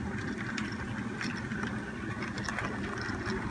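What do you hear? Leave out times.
N scale model freight train running slowly on the layout's track: a faint steady hum with scattered light clicks of the wheels over the rails.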